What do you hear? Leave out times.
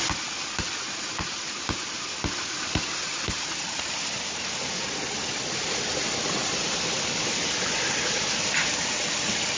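Steel rock pick striking schist bedrock to break off a sample.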